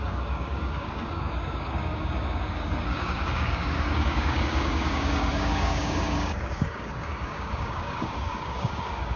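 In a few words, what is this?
vehicle engine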